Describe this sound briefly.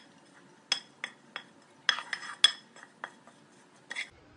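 Wooden spatula scraping and knocking fried coconut-and-onion masala out of a nonstick pan into a steel mixer-grinder jar, a long run of sharp clicks and taps.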